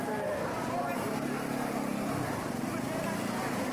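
People talking, voices running on without a break, over a steady low hum that swells from about one to two and a half seconds in.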